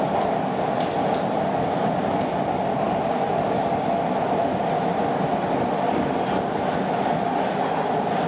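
TTC T1 subway car running through the tunnel: a steady, loud rumble of wheels on rail with a constant whine.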